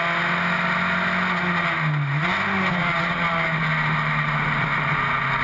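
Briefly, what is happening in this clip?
Onboard sound of an open-wheel single-seater racing car's engine at race speed, its note climbing in steps through the gears and dropping sharply several times as the driver brakes and shifts down for corners.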